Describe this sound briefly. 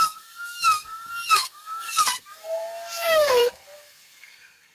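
Handheld electric plunge router starting up and cutting along the edge of a hardwood beam, its high whine dipping in pitch again and again under the load of the cut.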